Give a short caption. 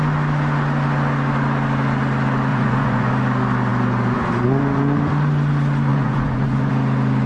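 Car engine pulling hard through the gears.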